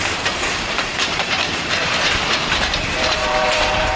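Empty pulpwood bunk flatcars of a long freight train rolling past, steel wheels clacking irregularly over the rail joints above a low rumble. About three seconds in, a steady tone of several notes sets in.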